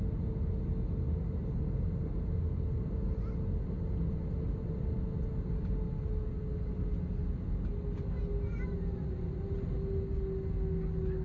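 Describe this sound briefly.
Airbus A321-211's CFM56 jet engines at taxi power, heard inside the cabin over the wing.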